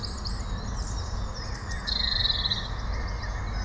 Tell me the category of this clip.
Soundscapes > Nature